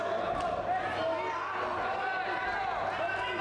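Many voices shouting over one another around a kickboxing ring, with a few sharp smacks of strikes landing, the clearest about half a second in.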